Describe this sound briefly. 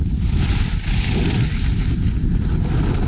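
Wind buffeting a GoPro's microphone during a ski run, a constant low rumble.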